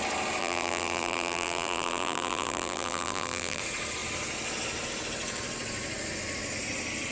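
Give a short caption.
CNC metal spinning machine forming a sheet-metal reflector: the spindle turning the disc while the forming roller presses it into shape, a loud steady mechanical noise with shifting tones.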